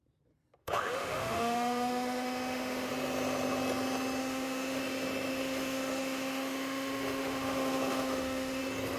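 Electric hand mixer switched on about half a second in, its motor rising in pitch as it comes up to speed, then running steadily with its beaters in a bowl of flour and butter, cutting the butter in for pie dough.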